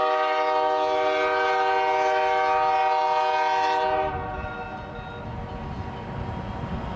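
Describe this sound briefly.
Diesel locomotive air horn sounding several notes at once.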